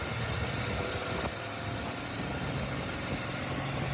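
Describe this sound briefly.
Rebuilt 1975 Chrysler 360 small-block V8 marine engine running steadily.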